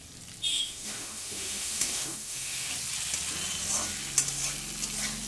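Metal spatula stirring and scraping potato chunks in spiced masala around an aluminium kadai, with mustard oil sizzling as the masala fries. Scattered scrapes and clicks of the spatula on the pan start about half a second in.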